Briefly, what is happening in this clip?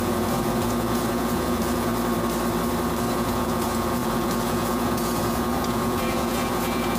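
Steady low hum made of several held tones, unchanging throughout.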